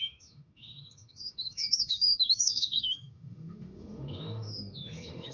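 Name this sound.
warbler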